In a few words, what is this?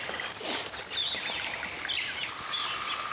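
bird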